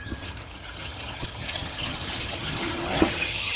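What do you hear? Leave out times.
Rushing wind and tyre noise from a mountain bike rolling down a dirt trail, with a few sharp knocks and an on-and-off low hum.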